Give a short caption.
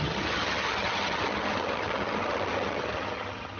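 Rock blast detonating in a rock face: a sharp bang.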